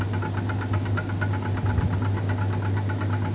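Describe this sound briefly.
Magnetic stirrer running steadily, its motor giving a low hum with a fast, even whirring flutter as the stir bar spins in the glass beaker.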